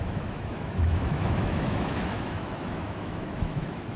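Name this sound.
sea waves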